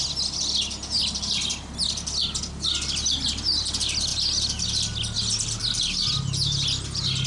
Soundscapes > Nature
sparrow bush in Tunisia coutryside
Sparrows in a bush in Tunisian Countryside.
sparrow, Tunisie, school, birds, countryside, Tunisia, El-Kef, school-yard, field-recording